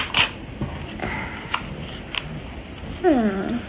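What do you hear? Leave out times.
Small plastic toy wrapper crinkling and crackling as it is pulled open by hand, in short clusters of crackles.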